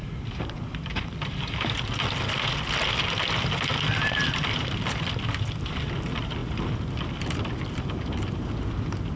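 Footsteps crunching and rustling through dry leaf litter and twigs, loudest in the middle and then fading, over a steady low rumble.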